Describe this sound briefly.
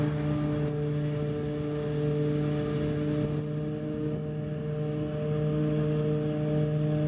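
New Holland FR600 self-propelled forage harvester working under load, cutting and chopping standing green crop and blowing it into a trailer. Its engine and chopper give a loud, steady drone with a few constant humming tones.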